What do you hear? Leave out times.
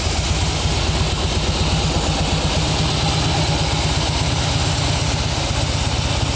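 2008 Harley-Davidson Heritage Softail Classic's 1584 cc air-cooled V-twin idling steadily with a low, even pulse.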